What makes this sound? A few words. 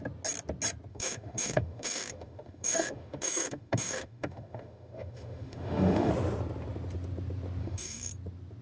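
ratchet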